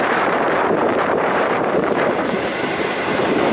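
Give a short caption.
Passenger train running through a tunnel, heard from an open carriage window: a steady, dense roar of wheels on rail that closes in as the carriage enters the tunnel.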